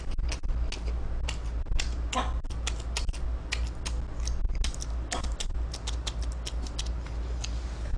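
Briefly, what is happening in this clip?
A mouth chewing food close to the microphone, a run of small sharp clicks and smacks, over a steady low electrical hum.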